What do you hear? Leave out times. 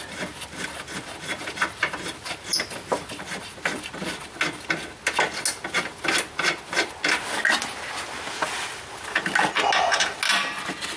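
Irregular metal clicks, clinks and scraping as a rear brake caliper mounting bracket is worked into place and its bolts are started by hand.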